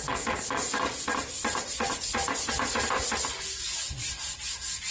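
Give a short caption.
Sandpaper rubbed by hand back and forth over a wet, soapy steel skid plate in steady rhythmic strokes.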